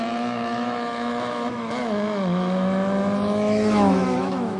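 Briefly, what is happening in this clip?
Two nitrous-fed four-cylinder drag cars, a Honda B20 and a Mitsubishi 2.4 MIVEC, running flat out down the street with a high, steady engine note.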